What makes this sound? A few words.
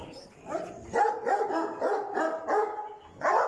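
dog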